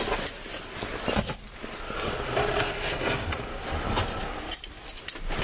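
A bunch of keys jangling and clinking on a ring as they are handled, in short, uneven bursts with brief pauses, over light rustling.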